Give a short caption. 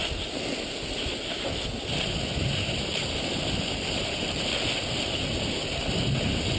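Cross-country skis swishing and scraping along groomed classic tracks, with a low wind rumble on the microphone.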